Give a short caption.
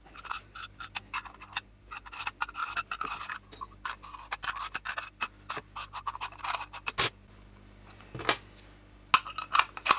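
Metal clinking and scraping of a steel spanner working the nut at the centre of an old mining lamp's reflector housing, in short irregular strokes.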